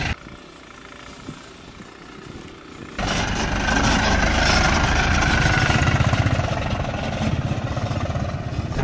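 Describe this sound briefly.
A motor vehicle's engine running, mixed with rumbling outdoor noise.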